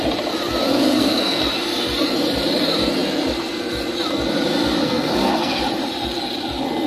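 Traxxas TRX-4 Defender RC crawler's electric motor and geared drivetrain whirring steadily as it climbs a steep rocky slope. A faint low thud repeats about twice a second underneath.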